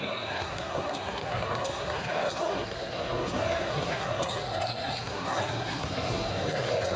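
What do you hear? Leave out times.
Basketball being dribbled and bouncing on a hardwood gym floor, repeated sharp knocks, under a steady mix of players' and spectators' voices echoing in a large hall.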